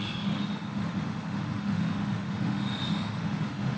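Steady background hum with an even hiss, with no speech.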